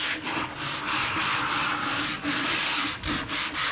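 Sandpaper rubbing on a wooden cabinet door in quick back-and-forth strokes, evening out the grooves as prep sanding before lacquer paint.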